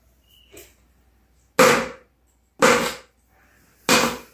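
Hollow plastic toy bat knocking hard against the stone floor and balls: five sharp, loud knocks starting about one and a half seconds in, roughly a second apart, the last two close together.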